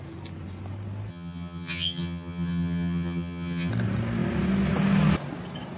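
A passing motor vehicle's engine, its low note stepping up in pitch as it gets louder, then cutting off suddenly near the end. There are a few light clinks of a spoon against a bowl about two seconds in.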